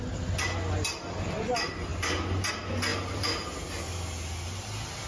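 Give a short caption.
Metal being struck.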